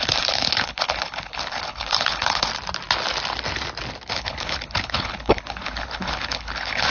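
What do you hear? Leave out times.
Plastic bag and paper packaging crinkling and rustling as a headset is unwrapped by hand.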